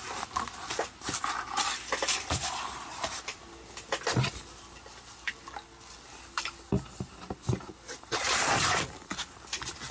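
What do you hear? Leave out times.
Cloth rag rubbing leather balm into a tooled leather holster in quick back-and-forth strokes, in spells with short pauses.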